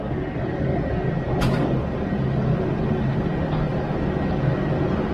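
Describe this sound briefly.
Steady roar of a large wok over a strong gas flame, with shredded ginger cooking in the sauce.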